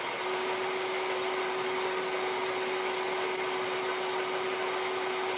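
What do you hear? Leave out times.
High-powered countertop blender purées warm scrambled eggs with cream and beef broth.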